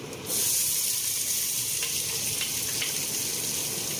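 Chopped red onions hitting hot oil in a pot and sizzling, the hiss starting suddenly about half a second in and carrying on steadily with a few light crackles.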